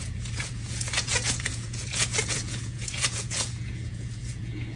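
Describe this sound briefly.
Hands in black disposable gloves pulling pieces off soft flour dough and working them into balls in a stainless steel bowl. The sound is faint, with irregular sticky tearing and small crackles over a steady low hum.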